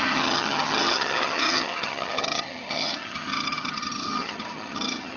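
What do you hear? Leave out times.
Tomos APN6 two-stroke mopeds passing close and buzzing away up the road, their engine pitch rising and falling as they rev.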